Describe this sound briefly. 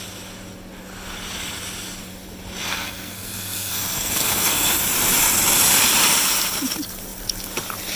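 Skis hissing and scraping over groomed snow as the filming skier follows down the slope, the noise swelling and fading in waves, with a few sharp clicks and wind on the microphone.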